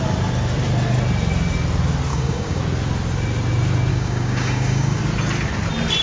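Motorcycles passing at close range over a steady low traffic hum, with a short high-pitched beep about six seconds in.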